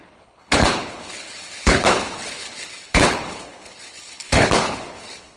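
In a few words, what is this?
firework battery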